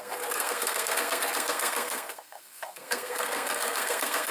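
Electric Singer domestic sewing machine stitching through layered quilt fabric: motor hum under rapid needle clicks, in two runs with a short stop about halfway.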